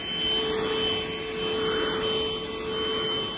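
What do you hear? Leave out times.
Deerma cordless handheld vacuum cleaner switched on.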